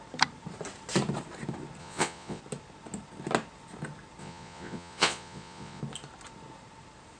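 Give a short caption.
Irregular clicks and light knocks of alligator-clip test leads and a small circuit board being unclipped and handled on a workbench.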